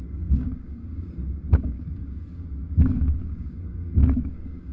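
Flat-bottomed boat's hull slamming into waves while underway, four hard slaps about a second and a bit apart, each with a splash of spray, over a steady low rumble of the motor and wind.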